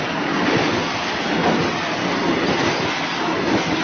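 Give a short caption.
BTPN bogie tank wagons of a freight train running past at speed, close by: steady wheel-on-rail noise with light knocks from the wheels and bogies.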